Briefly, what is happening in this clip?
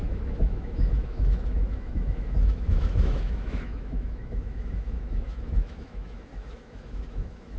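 Steady low rumble of a vehicle driving on a concrete highway, heard from inside the cab: road and wind noise, with a couple of sharper knocks over bumps or slab joints.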